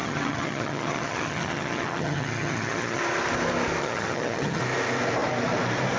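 Electric jigsaw running steadily as it cuts a curved strip of gypsum board.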